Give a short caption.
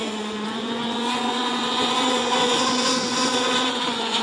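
Radio-controlled Pro Boat Rockstar 48 catamaran running across the water, its brushless electric motor whining.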